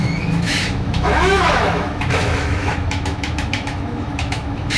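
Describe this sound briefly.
Huina radio-controlled toy construction machines running: small electric motors and plastic gearboxes whirring in short spells under a steady hum, with clicks and scraping as a wheel loader moves in sand.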